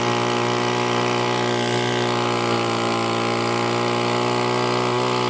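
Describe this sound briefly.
Titan strimmer multi-tool's small two-stroke petrol engine idling with a rhythmic beat.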